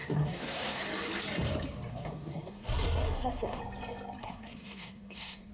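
Hot tap water running into a bathroom sink in two short spells, the first about a second and a half long and the second near the middle. This is rinsing during a wet shave.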